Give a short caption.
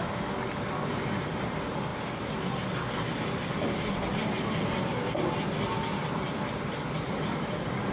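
A steady high-pitched insect trill, like crickets, that keeps on unbroken.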